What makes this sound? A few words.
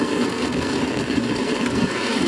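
blender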